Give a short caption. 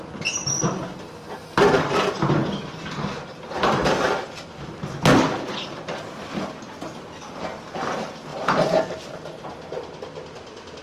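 Excavator working on railway track demolition, handling old steel rails.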